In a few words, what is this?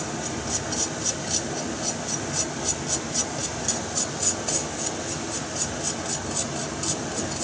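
knife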